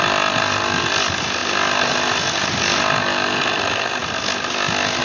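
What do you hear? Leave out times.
Electric motor spinning a polishing wheel while a buffalo horn jewellery piece is pressed against it: a steady motor hum under a grinding hiss.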